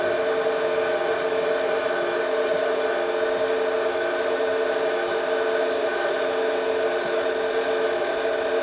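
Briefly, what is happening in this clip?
Six-station ERWEKA DRT chewing gum tester running, its drive motors giving a steady hum of several held tones.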